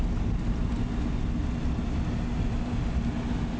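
Land Rover driving along a dirt track, heard from inside the cab: a steady engine hum over a low, continuous road rumble.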